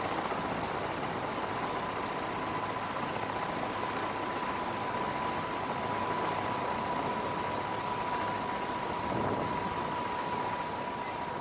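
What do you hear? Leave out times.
Helicopter running on the ground at idle: a steady engine roar with a constant high turbine whine.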